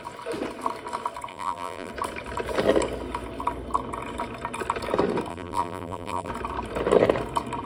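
Elite Gourmet single-serve coffee maker brewing: heated water bubbling and gurgling through the machine as it makes coffee, with a steady crackle of small pops and louder gurgling surges about every two seconds.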